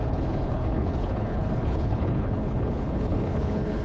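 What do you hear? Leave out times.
Mercury outboard motor on an inflatable skiff running steadily at speed, with wake spray and wind.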